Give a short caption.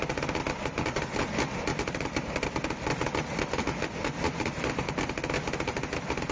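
Fireworks going off in a rapid, dense barrage of firecracker bangs, like machine-gun fire.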